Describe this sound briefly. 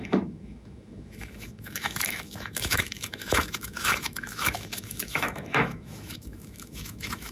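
Hands squishing, kneading and stretching glossy slime and clay: an irregular run of sticky clicks and crackles.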